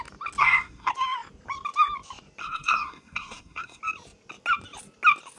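Kittens crying out over and over while wrestling, short high squealing mews about two a second, each bending in pitch.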